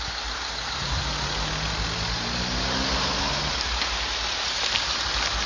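Road traffic passing close by: a steady hiss of tyres and traffic, with one vehicle's engine hum heard from about a second in until nearly four seconds. A few light clicks near the end.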